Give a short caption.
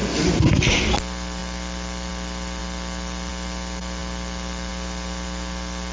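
Handheld microphone handling noise.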